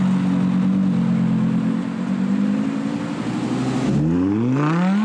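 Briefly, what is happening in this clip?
Sports car engines running and revving in street traffic.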